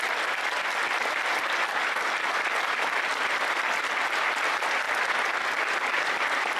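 Audience applauding steadily, with no break.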